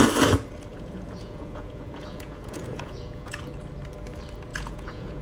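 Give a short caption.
Close-miked eating of a bowl of cold noodles: wet chewing, biting and smacking clicks, repeated irregularly.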